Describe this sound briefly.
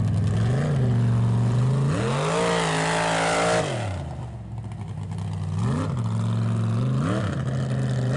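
Mud truck engine running hard through a mud pit, revving up and down under throttle.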